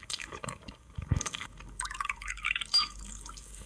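Close-miked wet, sticky eating sounds of raw beef sashimi being handled and chewed. There is a soft thump a little over a second in, and a sharp clink with a brief ring about three seconds in.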